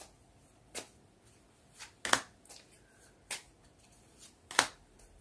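A deck of divination cards being shuffled by hand: a string of short, sharp card snaps, about one a second at uneven spacing, two of them louder than the rest.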